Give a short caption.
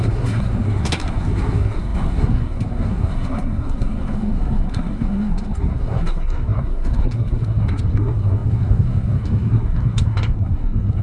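Rally car's engine heard from inside the cabin, driving hard along a gravel road.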